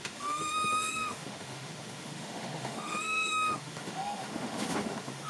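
An animal calling three times, each a drawn-out note held at one steady high pitch, about two and a half seconds apart.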